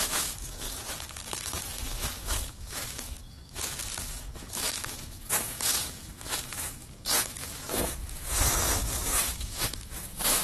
Sound effects > Human sounds and actions
Footsteps recorded outdoors with boots on. Walking on grass and leaves.
field, recording, boots, outdoors, footsteps, leaves